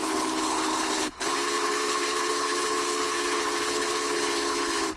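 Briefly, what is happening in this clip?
Steady road and wind rumble from a car driving alongside the train.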